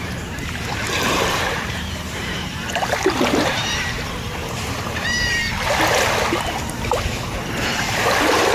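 Small waves lapping onto a sandy shore, each washing in with a soft rush every two to three seconds. A short high call is heard about five seconds in.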